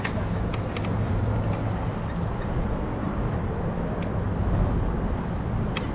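Bicycle rolling along a bridge deck, filmed by a GoPro mounted on the bike: a steady low rumble of wind over the camera and tyre noise, with a few scattered sharp clicks from the bike.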